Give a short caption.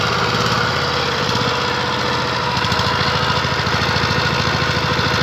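Single-cylinder diesel engine of a two-wheel power tiller running under heavy load as it drags a loaded trailer through deep mud.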